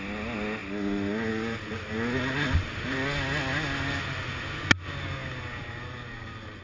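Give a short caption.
Enduro dirt bike engine revving up and down over and over as the bike is ridden along a rough trail, with several sharp knocks from the bike hitting bumps.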